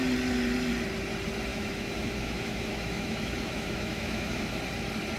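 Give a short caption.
Small electric fan of a soldering fume extractor running steadily, with a whirring hiss and a steady hum as it draws solder smoke into its filter.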